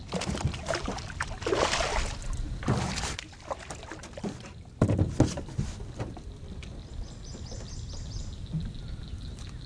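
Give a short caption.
Hooked fish splashing and thrashing at the water's surface while being reeled in close and landed, with water sloshing in uneven bursts.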